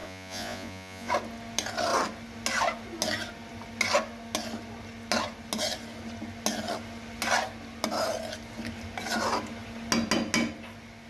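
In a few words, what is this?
cooking pot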